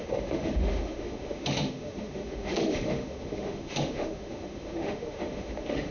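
Airsoft players' footsteps and gear rattling as they move over a rubble-covered concrete floor, with three sharp clicks about one, two and three and a half seconds in, the middle one loudest.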